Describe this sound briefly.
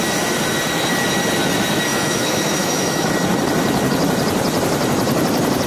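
CH-47 Chinook helicopter running: its twin turboshaft engines give a steady, loud whine of several tones over dense rotor and engine noise.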